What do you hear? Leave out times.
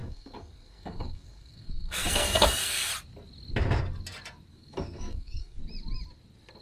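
Cordless drill boring holes through black inch poly pipe, running in four short bursts of whine.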